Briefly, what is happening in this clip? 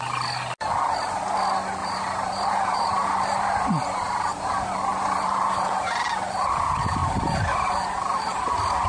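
A flock of sandhill cranes calling, with many overlapping calls forming a steady chorus.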